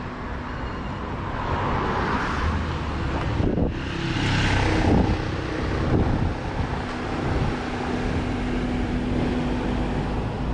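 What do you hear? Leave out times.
Road traffic: vehicles passing with a steady engine hum underneath.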